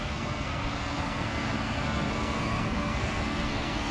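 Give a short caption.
Harsco rail maintenance-of-way machines running past at full throttle on the track.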